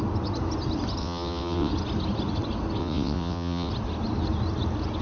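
Small birds chirping and twittering over a low steady rumble.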